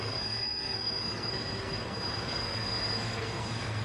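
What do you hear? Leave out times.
Double-stack container freight train rolling past, a steady rumble of wheels on rail with high-pitched wheel squeal coming and going as the cars take the curve.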